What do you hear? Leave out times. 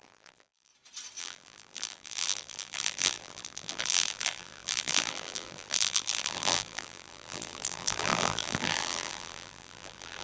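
Knocks, clicks and scrapes of a long telescopic insecticide lance being worked up through roof timbers and into an Asian hornet nest.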